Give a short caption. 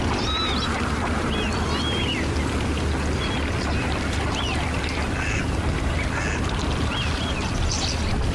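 Many birds calling, short calls overlapping throughout, over a steady low rumble.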